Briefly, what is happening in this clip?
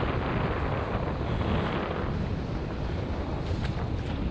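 Strong wind buffeting the microphone of a kiteboarder's body-mounted camera, over the rush of water past the board as it moves across the sea.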